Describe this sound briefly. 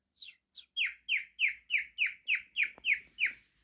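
Cockatiel singing: long, fast, even runs of short repeated whistled chirps, broken by three short pauses.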